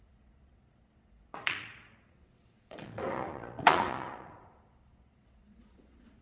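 A pool shot: a sharp click of the cue striking the cue ball about one and a half seconds in, then a rattle of billiard balls and a loud, ringing knock near four seconds, as balls collide, run into the cushions and one drops into a pocket.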